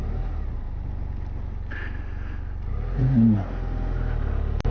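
BMW F700GS motorcycle's parallel-twin engine running steadily, a low drone. A short vocal sound comes about three seconds in, and a sharp click just before the end.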